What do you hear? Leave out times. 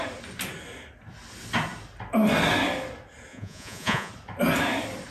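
A man breathing hard in time with resistance-band pull-aparts.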